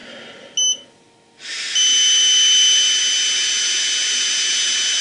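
Alcosense Zero breathalyser beeping twice, about a second apart. A person then blows steadily into it for about five seconds while it sounds one continuous tone at the same pitch as the beeps, as it takes a breath sample.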